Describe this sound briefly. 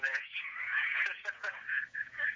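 Voicemail playing over an Android phone's loudspeaker: thin, telephone-quality voices, too jumbled to make out.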